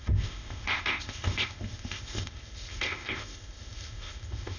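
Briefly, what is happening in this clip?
Hands smoothing and pulling cross-stitch fabric stretched on a wooden scroll frame: soft scattered rustles and light ticks.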